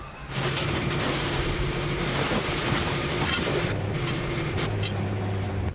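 Pressure washer spraying: a steady hiss of the water jet over the machine's motor hum, starting about half a second in and cutting off abruptly near the end.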